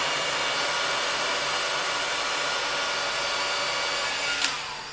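Hot air gun blowing steadily, heating a low-temperature solder sleeve over a wire splice. A click comes about four and a half seconds in, and the blowing noise then dies away.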